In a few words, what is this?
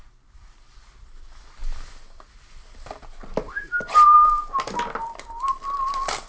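whistling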